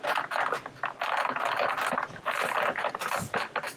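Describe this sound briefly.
Metal spoon stirring a drink in a glass, clinking quickly and repeatedly against the side.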